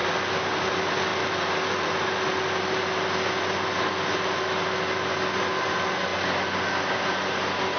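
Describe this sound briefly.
Self-propelled forage harvester running under load as it cuts and chops standing whole-crop cereal for silage: a steady, heavy machine drone with several held tones.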